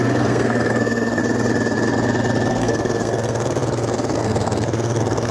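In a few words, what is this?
snowmobile engine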